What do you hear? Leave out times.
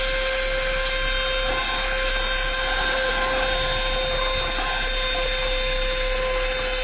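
Portable rechargeable handheld vacuum cleaner switched on.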